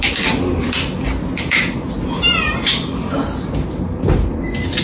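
Scattered clicks and small knocks of a screwdriver and metal parts on a dishwasher's door frame as it is taken apart. A short, wavering, high-pitched squeal comes about two seconds in.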